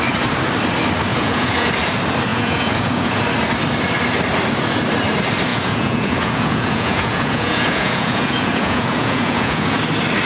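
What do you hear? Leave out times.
Double-stack intermodal freight cars rolling past: a steady rumble of steel wheels on rail, with recurring clicks running through it.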